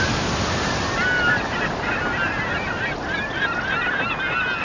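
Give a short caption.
Many gulls calling over the steady wash of sea surf.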